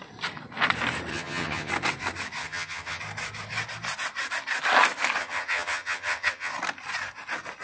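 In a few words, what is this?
scrubbing pad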